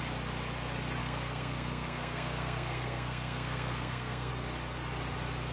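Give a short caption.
Engine of a motorized concrete buggy running steadily at a constant speed.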